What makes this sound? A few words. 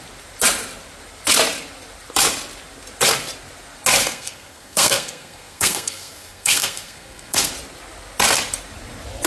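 knocking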